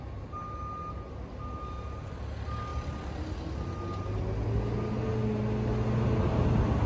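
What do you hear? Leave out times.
Volvo B7TL double-decker bus's 7-litre six-cylinder diesel pulling away and accelerating past, its pitch climbing again and again through the gears.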